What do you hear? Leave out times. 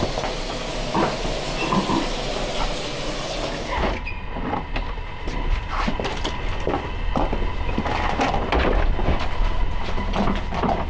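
Kitchen tap water running with a steady hiss.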